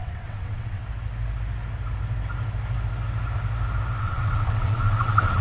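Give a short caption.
Pakistan Railways HGMU-30R diesel-electric locomotive approaching with its train: a steady low rumble growing gradually louder.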